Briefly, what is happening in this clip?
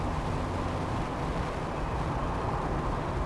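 Steady road and engine noise of a 1994 Fiat Elba cruising on a highway, heard inside the cabin, with a deep rumble throughout.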